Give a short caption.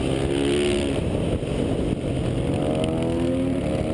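Stock Yamaha YZ450F's single-cylinder four-stroke engine heard onboard at race pace, its pitch climbing through each gear and dropping back at shifts and braking, over and over.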